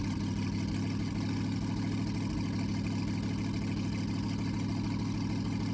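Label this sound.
boat engine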